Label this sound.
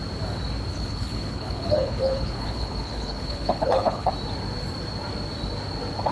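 chicken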